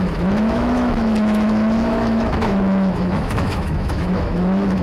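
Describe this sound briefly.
Rally car's engine running hard at high revs, heard from inside the cabin: a loud, steady engine note that dips and climbs again several times as the car shifts gear and slows for bends, with gravel clicking and rattling against the car's underside.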